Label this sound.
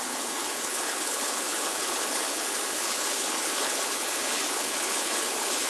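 rain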